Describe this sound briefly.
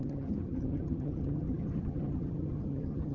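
Wind rushing over a handlebar-mounted camera on a racing road bike, with a steady low rumble from the tyres running over brick paving at speed and faint scattered clicks.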